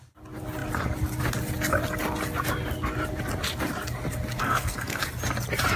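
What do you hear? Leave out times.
German Shepherd panting with a stick in its mouth, in quick breathy bursts mixed with many short clicks and scrapes.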